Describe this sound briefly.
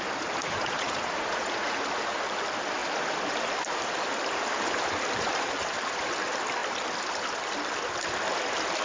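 Swollen, fast-flowing river current rushing steadily, with a few short sharp clicks now and then.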